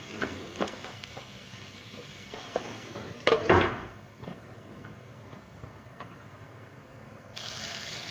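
Shredded cabbage frying with a steady faint sizzle in a non-stick kadai, with a spatula knock at the start and a short clatter about three seconds in as a glass pot lid is set on the pan.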